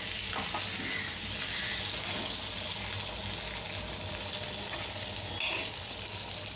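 Pomfret sizzling as they shallow-fry on a flat metal tava. A metal turner scrapes and clinks against the pan a few times as the fish are pressed and turned, loudest a little before five and a half seconds in.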